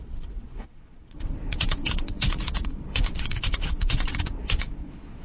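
A run of a dozen or so sharp, light clicks and taps, starting about one and a half seconds in and stopping about a second before the end, as hands work on the radio-cassette's metal tape mechanism and boards.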